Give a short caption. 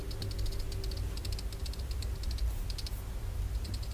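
Small watercolour brush dabbing and flicking on watercolour paper.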